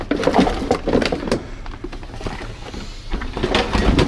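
Discarded items being shifted about in a dumpster: a quick, irregular run of knocks and clatters.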